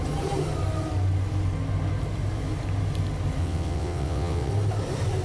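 Doosan 4.5-ton forklift's engine running steadily, heard from inside the cab with a low, even hum.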